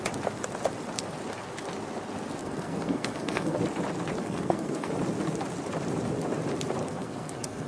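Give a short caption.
Steady rain falling, with many irregular sharp taps of drops striking a hard surface.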